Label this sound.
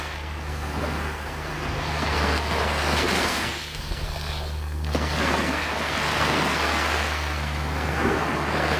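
ocean waves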